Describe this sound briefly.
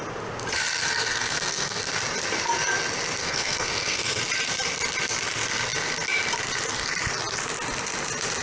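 Semolina cheela frying in oil on a hot non-stick tawa. A steel spatula scrapes under it.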